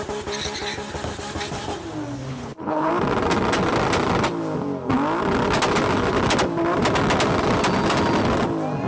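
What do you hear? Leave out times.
Modified car exhausts on hard-revved engines, the pitch rising and falling with bangs as flames shoot from the tailpipes.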